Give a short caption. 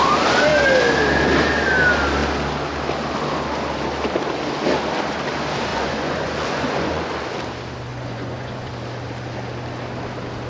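Choppy water and boat wakes churning and slapping as outboard-powered boats pass.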